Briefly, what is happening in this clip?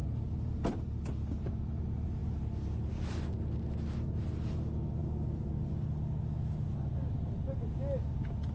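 Side-by-side UTV engine idling steadily.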